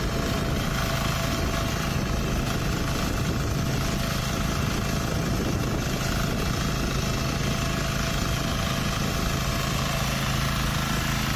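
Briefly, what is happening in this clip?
Texas Alligator 9DPE power weeder's engine running steadily under load while its rotor tills a flooded, muddy paddy field.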